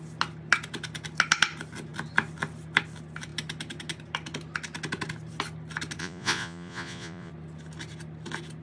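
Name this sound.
knife chopping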